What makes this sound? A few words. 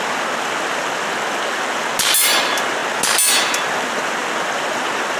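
pistol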